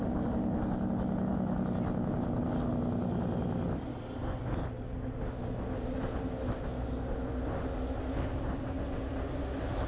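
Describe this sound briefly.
Peterbilt 389 truck's Caterpillar C15 twin-turbo diesel engine running on the road, with steady road and rattle noise.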